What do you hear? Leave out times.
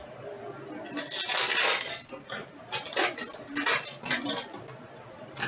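Trading cards handled by hand: several bursts of cards sliding and flicking against each other, with light clicks and taps as cards are set down on a glass counter.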